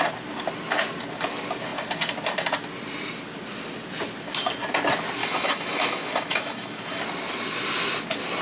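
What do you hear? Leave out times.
Small metal clicks and taps of a screwdriver, screws and sheet-metal parts being handled while a slide projector is taken apart.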